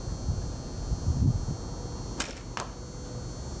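A handmade hickory-and-bamboo laminated bow shooting a bamboo arrow: a sharp snap as the string is released about two and a half seconds in, then a second sharp crack a fraction of a second later as the arrow strikes the target.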